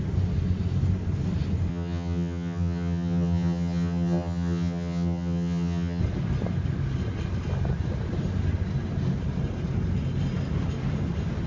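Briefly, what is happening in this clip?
River ferry under way: a steady low rumble of its engines, with some wind on the microphone.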